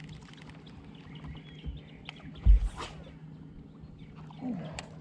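Small birds chirping repeatedly over a steady low hum, with one loud thump about two and a half seconds in.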